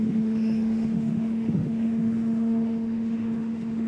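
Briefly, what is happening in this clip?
A steady mechanical hum, a motor or engine running at one constant pitch, over a rough low rumble.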